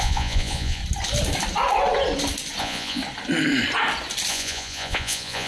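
A dog giving a few short barks and whines. Wind rumbles on the microphone in the first second or so.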